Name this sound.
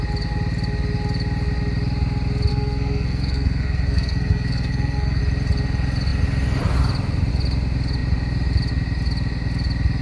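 insect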